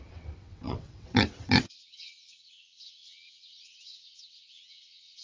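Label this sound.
boar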